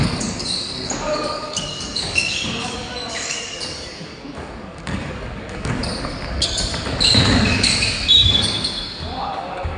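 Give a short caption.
Indoor basketball play.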